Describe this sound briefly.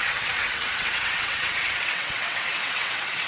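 Battery-powered Plarail toy train running on plastic track.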